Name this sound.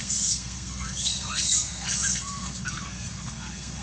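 monkey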